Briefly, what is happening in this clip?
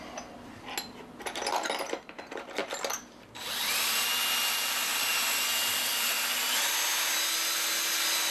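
Cordless drill boring through a small wooden block.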